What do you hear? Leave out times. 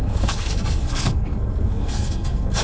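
A person biting and chewing a sauced chicken wing: several short mouth and chewing sounds. Under them runs a steady low rumble from the car.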